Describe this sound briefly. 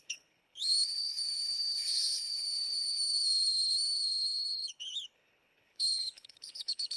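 Thin plant-stem whistle blown by mouth as a call to lure snakes. A brief chirp comes first.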